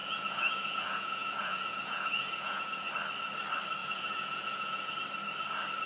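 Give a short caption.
Night chorus of crickets: steady high ringing trills.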